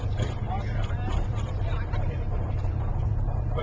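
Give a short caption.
Steady cabin noise of an airliner in flight.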